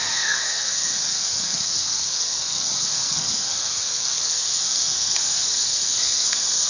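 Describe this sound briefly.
Steady, high-pitched drone of an insect chorus.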